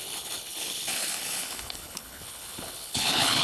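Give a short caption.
Two small firework ground fountains (Nico Feuerwerk 'Feuerspucker') spraying sparks with a steady hiss. The first starts just after the opening.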